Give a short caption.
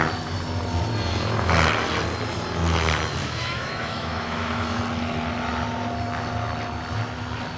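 Large-scale RC model CH-113 Labrador tandem-rotor helicopter in flight: a steady whine over a low rotor thrum.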